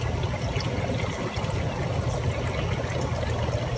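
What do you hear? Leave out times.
Storm runoff water flowing and trickling steadily.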